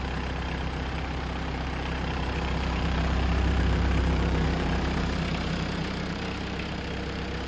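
Mitsubishi GX510 tractor's 2.5-litre diesel engine idling steadily with its alternator charging. The sound grows a little louder for a couple of seconds midway, then settles back.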